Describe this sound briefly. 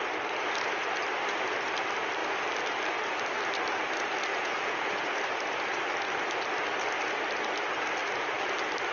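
Steady rush of a river.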